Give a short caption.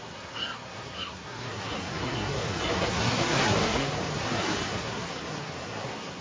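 Ocean surf breaking on a beach, two waves swelling and falling away.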